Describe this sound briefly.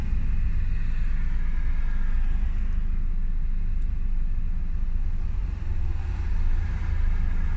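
Steady low rumble of a car's engine and road noise heard inside the cabin while driving.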